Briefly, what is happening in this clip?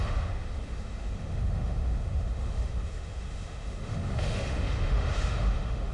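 Wildfire burning over the ground with wind rushing through it.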